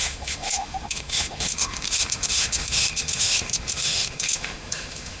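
Vegetable peeler shaving thin strips off pieces of dried coconut: a faint, irregular series of short scrapes and clicks, several a second.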